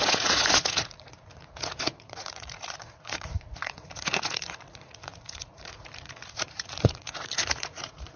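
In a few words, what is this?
plastic wrap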